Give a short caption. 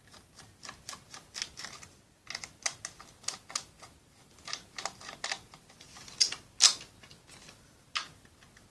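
Small screwdriver working the screws out of a plastic Nerf Recon blaster shell.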